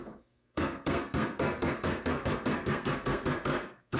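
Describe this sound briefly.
A hammer striking the folded-over edge of a metal sheet on a wooden table, flattening the bend down into a smooth hem.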